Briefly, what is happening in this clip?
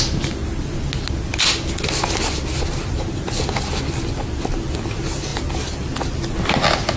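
Wall rocker light switch flicked off and on several times: sharp single clicks.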